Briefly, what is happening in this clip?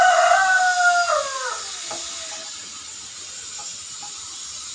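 Compressed-air gravity-feed spray gun spraying paint in hissing bursts.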